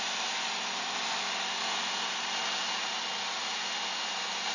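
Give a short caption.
Work Sharp Ken Onion Edition electric belt sharpener running steadily, its motor humming under the hiss of a knife's steel blade being drawn along the fine-grit belt to finish a convex edge.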